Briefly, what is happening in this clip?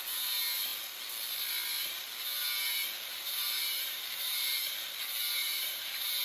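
Cordless angle grinder with a cutting disc running and cutting galvanised steel wire mesh.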